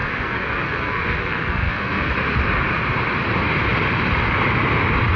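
Wind blowing through a storm, with uneven low buffeting on the microphone, growing slowly louder.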